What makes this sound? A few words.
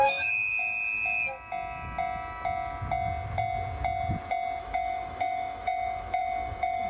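crossing alarm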